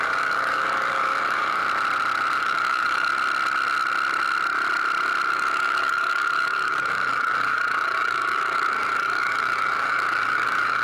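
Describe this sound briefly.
BMW R1200GS Adventure's flat-twin engine running steadily at road speed under a constant high drone.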